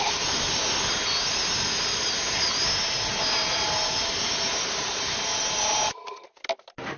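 Hand-held power buffer with a foam pad whirring against a cherry-burl and epoxy egg spinning on a wood lathe, a steady rushing hiss with a faint high whine. It stops abruptly about six seconds in, followed by a few clicks.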